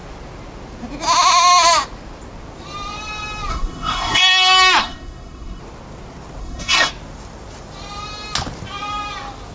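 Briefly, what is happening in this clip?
Goats bleating.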